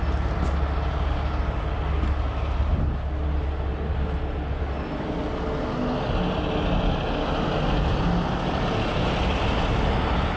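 Heavy rotator tow truck's diesel engine running steadily, with its hydraulic system working the outriggers. A faint higher whine joins in about five seconds in, and the low engine drone gets louder near the end.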